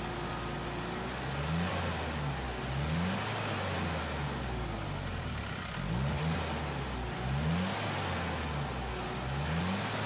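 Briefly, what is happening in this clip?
A Hino Dutro's four-cylinder diesel engine running just after its injection pump's fuel and air settings have been adjusted. It idles steadily.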